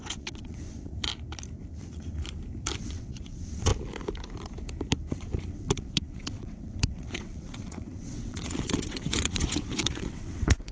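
A clear plastic tackle box of soft-plastic baits and hooks being handled, closed and stuffed into a backpack: a run of short sharp plastic clicks, rattles and scrapes, with rustling of the bag near the end.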